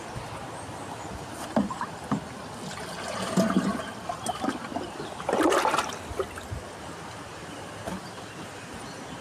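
Water sloshing and trickling in a watering can, with a louder splash about five and a half seconds in.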